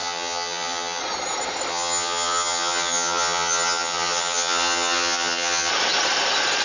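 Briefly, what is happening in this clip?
Radio-controlled model construction machines whining, their small electric motors and servos working.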